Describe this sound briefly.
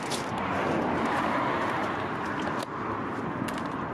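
A car going by on the road.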